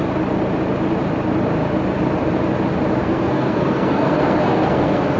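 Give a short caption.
An engine running steadily, a low even drone that does not change.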